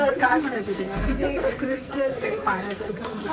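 Several people talking over one another in lively, casual chatter. About a second in there is a brief low rumble of a handheld microphone being handled.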